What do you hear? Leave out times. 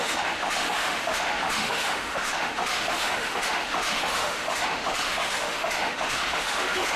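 Double-width Griffith rapier loom, driven by bicycle pedals, starting up and weaving at speed.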